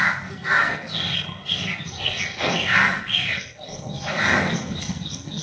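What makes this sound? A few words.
bird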